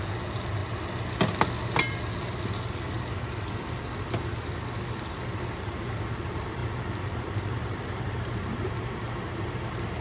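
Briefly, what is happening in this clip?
Fried rice frying in a pan: a steady sizzle over a constant low hum.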